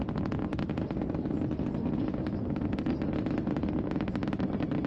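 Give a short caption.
Distant SpaceX Starship Super Heavy booster's Raptor engines: a continuous loud rumble thick with sharp crackling and popping.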